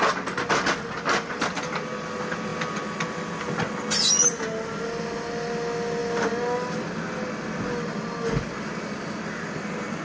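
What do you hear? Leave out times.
JCB 3DX backhoe loader's diesel engine running steadily under hydraulic load while the backhoe digs, its pitch dipping and shifting briefly as the load changes.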